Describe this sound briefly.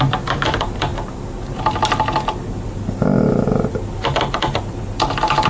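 Computer keyboard typing in short bursts of keystrokes with pauses between them, as a terminal command is typed.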